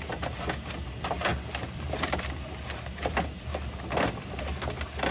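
Spool of PLA filament turning in a MakerBot Replicator+'s filament drawer as the filament is pulled off by hand, giving irregular plastic clicks and rustles over a steady low hum.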